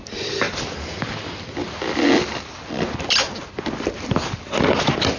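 A motorcycle seat being lowered onto the frame and pressed down: soft rustling and scraping, then a few sharp clicks and knocks about five seconds in as it is pushed into place.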